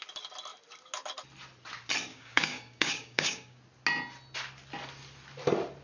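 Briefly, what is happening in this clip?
Blacksmith's hammer striking a hot iron bar on an anvil: a long irregular run of ringing metal blows, some hard, some light.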